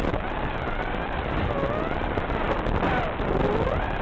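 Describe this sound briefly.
Brushless motors (RS2205 2300KV) of an FPV racing quadcopter, heard through its onboard microphone: a whine that glides up and down with the throttle, over a steady rushing noise.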